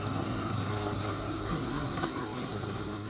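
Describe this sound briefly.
Self-propelled walk-behind petrol lawn mower being pull-started after its primer bulb was pumped.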